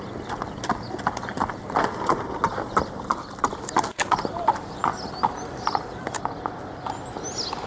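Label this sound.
horse hooves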